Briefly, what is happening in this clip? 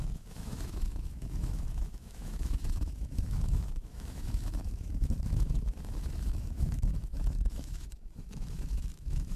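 Fingernails scratching fast and without letup on a star-shaped object.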